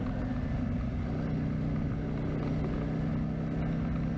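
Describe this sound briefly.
Harley-Davidson Road King's V-twin engine running under way, with heavy wind noise on the microphone.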